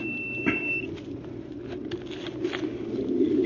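A metal-detecting pinpointer probe sounds a steady high tone until about a second in, then cuts off. After that a hand trowel cuts and scrapes into dry stubble soil, with scattered crunches and clicks.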